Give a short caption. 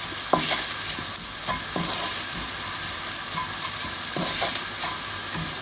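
Onions and spices frying in oil in a wok, a wooden spatula stirring with scattered clicks and scrapes against the pan.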